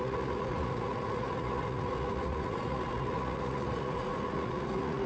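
Steady mechanical hum with a few constant tones over a low rumble, unchanging throughout.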